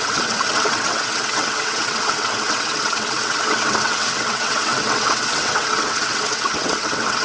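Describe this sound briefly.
Steady rush and hiss of water along the hull of a Pacer sailing dinghy driving through choppy water, with spray coming off the bow.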